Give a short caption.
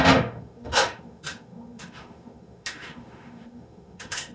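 Kitchenware handled at a counter around a glass jar.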